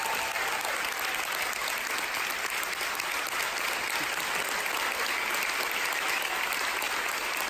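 Large audience applauding: many hands clapping together in a sustained, steady wave that swells up right at the start and then holds.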